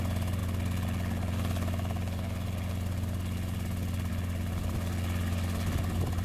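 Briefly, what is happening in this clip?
Robinson R22 helicopter's piston engine and rotor running, a steady low drone.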